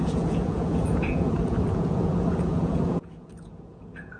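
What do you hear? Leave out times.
Chewing and small mouth clicks while eating a soft donut, over a steady hum.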